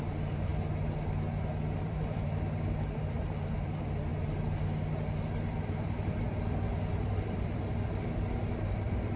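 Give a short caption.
Truck engine running steadily while on the road.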